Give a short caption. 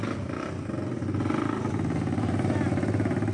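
Small off-road engine running loud and close at a steady speed, its exhaust pulsing evenly, with no big revs.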